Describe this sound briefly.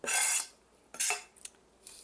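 Kitchen knife scraping chopped onion off a plastic cutting board into a skillet: a series of short scrapes and knocks.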